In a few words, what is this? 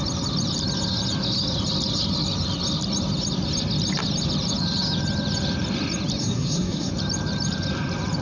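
lapwing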